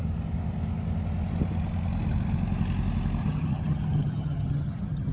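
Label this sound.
light aircraft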